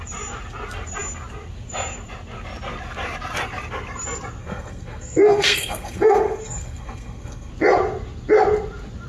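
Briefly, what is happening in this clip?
A dog barking in short, loud barks.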